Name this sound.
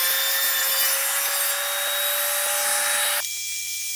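table saw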